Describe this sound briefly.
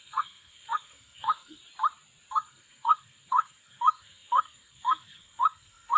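White-breasted waterhen calling.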